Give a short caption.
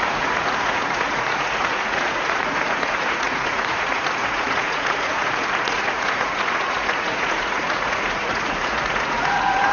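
Large audience applauding, a steady, dense clapping that holds at one level throughout.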